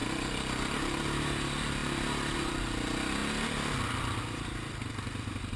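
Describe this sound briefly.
Sport ATV engine running under the rider, its pitch rising and falling with the throttle as it rides a rough trail.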